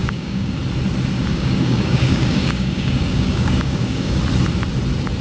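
Boeing 757-200's twin jet engines running at taxi power: a steady rumble and hiss with a faint high whine, and a few light ticks scattered through.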